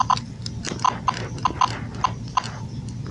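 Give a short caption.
A hollow plastic toy handled close up.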